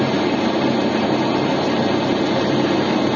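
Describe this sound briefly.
Small flat-die feed pellet mill running under load, pressing feed into pellets: a steady, even mechanical noise with a low hum underneath.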